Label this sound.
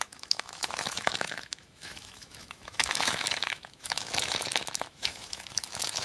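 slime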